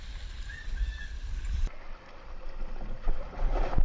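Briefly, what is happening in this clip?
Water running down a fibreglass water slide, with a low rumble on the head-mounted GoPro's microphone.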